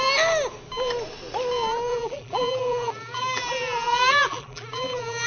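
Newborn baby crying: a string of wails, each about a second long, with short breaths between.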